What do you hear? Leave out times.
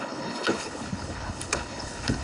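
River water moving and lapping.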